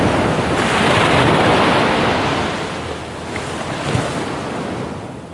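Sea waves breaking and washing up the shore, swelling about half a second in and then slowly fading away.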